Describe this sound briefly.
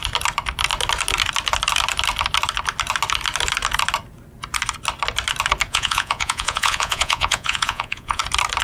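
Continuous typing on a Keychron K1 v4 low-profile mechanical keyboard with Gateron low-profile brown tactile switches.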